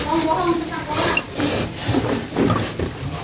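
Splashing and rustling as hands rummage through shallow water and soaked leaves in a tub to catch small fish, in short irregular scratchy strokes, with a faint voice in the background.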